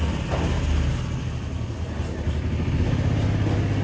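Low, steady engine rumble over a faint hiss.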